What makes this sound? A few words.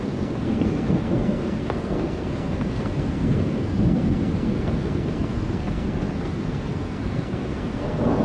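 thunder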